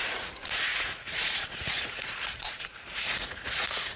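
Paper towel rubbing over an AR-15 rifle as it is wiped down, with soft rustling and four sharp clicks spread through.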